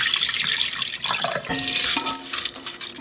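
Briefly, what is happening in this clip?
Rice being washed by hand in a stainless steel bowl with water running.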